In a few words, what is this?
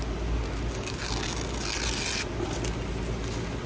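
paper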